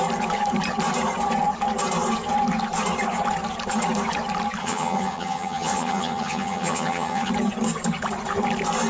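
A steady stream of water from a thin plastic tube splashing onto plastic toy auto-rickshaws and wet sand, with a constant hum underneath.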